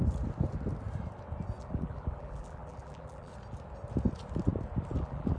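Footsteps on an asphalt path, with a run of taps about three a second near the end, over a low, uneven rumble of wind on the microphone.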